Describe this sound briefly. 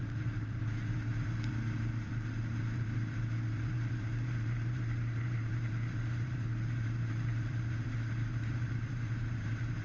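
Motorcycle engine running at a steady cruising speed, heard from a camera mounted on the bike's fairing: a constant low drone that holds one pitch throughout, with wind and road noise rushing over it.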